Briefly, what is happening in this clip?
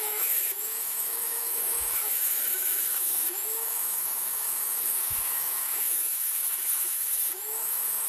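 Dremel rotary tool with a small grinding bit grinding the hardened steel of an old Colt Single Action Army revolver's hammer.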